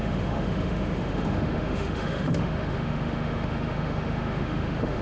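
Car engine idling steadily, heard from inside the vehicle. A single sharp knock about two and a half seconds in, and a fainter click near the end.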